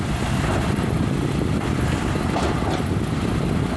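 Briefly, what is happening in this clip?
Heavy diesel engines working hard.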